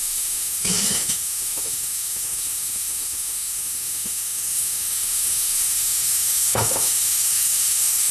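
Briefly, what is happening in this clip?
Chopped leek sizzling in hot oil in a stainless steel pan, stirred with a wooden spoon that scrapes and knocks against the pan.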